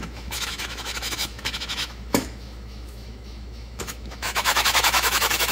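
A 180-grit sanding block rubbed back and forth over 18-gauge wire, buffing out small nicks: faint light strokes, a single sharp click about two seconds in, then a run of quick even strokes, several a second, near the end.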